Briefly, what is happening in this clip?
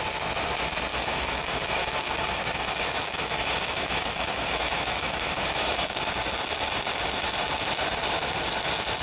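Stick-welding arc of a 3/32 7018 electrode at about 83 amps, making a steady, dense crackle while running an uphill fillet weld.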